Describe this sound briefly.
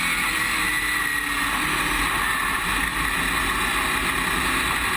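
Dirt late model race car's V8 engine heard from inside the cockpit while running laps at speed, its pitch rising and falling again and again as the throttle is worked through the straights and turns.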